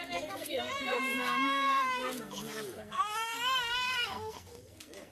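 A person crying out in long, high-pitched wails, three in a row, the last one wavering. Low voices talk underneath.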